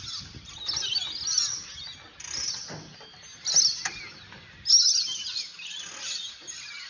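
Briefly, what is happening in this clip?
Many birds chirping and calling in short, overlapping high calls throughout. A few knocks come from work on a camper trailer.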